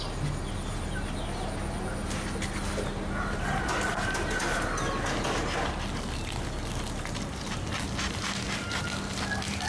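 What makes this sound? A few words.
rooster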